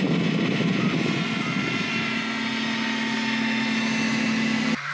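Raven ultralight aircraft's engine droning steadily overhead in flight, with a steady hum joining about two seconds in. The sound cuts abruptly near the end to an engine rising in pitch.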